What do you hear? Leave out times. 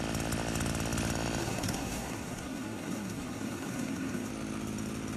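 49cc two-stroke scooter engine idling as it warms up after its first cold start of the season.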